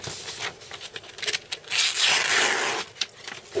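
A sharp serrated knife slicing through a sheet of paper: one zipping, scraping stroke about a second long, two seconds in, amid light paper rustling and clicks.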